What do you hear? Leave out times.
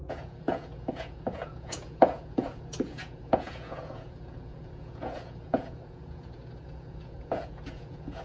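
Things being handled on a kitchen counter.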